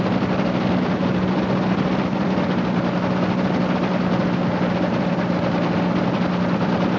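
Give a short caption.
Rotax 582 two-stroke engine of a microlight trike running at low power while the trike rolls along the runway, with wind rushing over the microphone.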